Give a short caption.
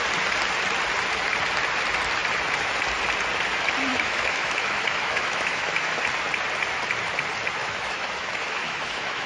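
Audience applauding steadily throughout.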